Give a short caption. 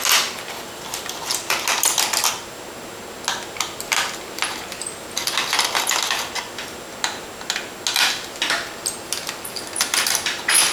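Small metal screws and screwdrivers clicking and clinking against a Sony Vaio laptop's case and a tiled tabletop as screws are backed out of the laptop's underside and set down, in scattered clusters of clicks, some with a short high metallic ring.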